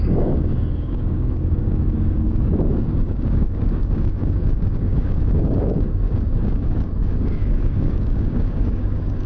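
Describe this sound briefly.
BMW R1200GS flat-twin engine running steadily at low road speed, heard from the rider's own bike, with a few brief swells in pitch.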